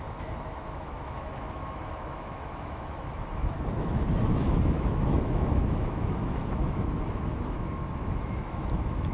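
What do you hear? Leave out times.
Steady wind and road noise on a bicycle-mounted camera's microphone while riding on wet city pavement, with surrounding street traffic.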